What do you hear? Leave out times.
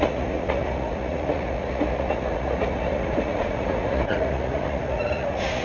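Matheran narrow-gauge toy train running, heard from aboard a coach: a steady rumble and clatter of wheels on the rails.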